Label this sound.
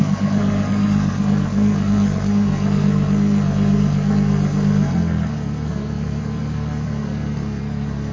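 car engine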